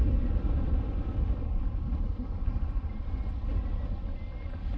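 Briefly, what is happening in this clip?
Wind rushing over the microphone of a camera mounted on a hang glider in flight, a heavy low rumble that swells and eases.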